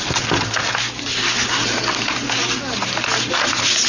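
Paper rustling and crinkling as a large manila envelope and the sheets inside it are handled, with scattered sharp crackles of paper.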